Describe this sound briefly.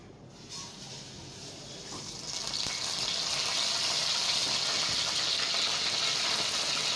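Hot oil in a black cooking pot: a few utensil knocks.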